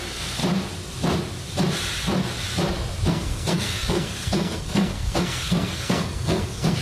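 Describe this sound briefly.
Steam tank locomotive OKMJ 14 pulling away.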